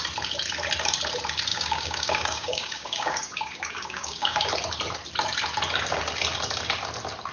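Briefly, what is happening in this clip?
Water running and splashing steadily, drawn out of a reef aquarium through a siphon hose.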